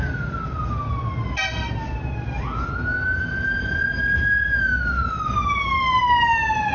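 A wailing siren, its pitch sliding slowly down and then jumping back up, twice, over the low running rumble of a tram on its track. A brief sharp click comes about one and a half seconds in.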